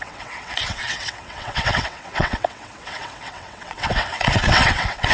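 Irregular knocks and rustles of gear and clothing handling noise against a body-mounted camera as a fly angler casts and strips line, with a dense run of loud knocks and scuffs from about four seconds in to the end.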